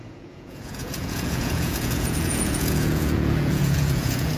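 A motor vehicle passing on a street: a low rumble that swells over about three seconds and peaks near the end, over a steady hiss.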